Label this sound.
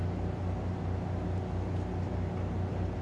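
welding arc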